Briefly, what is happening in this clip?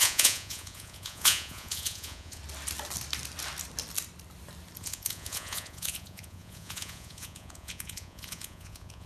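Crinkling and rustling of small plastic packaging handled in the fingers.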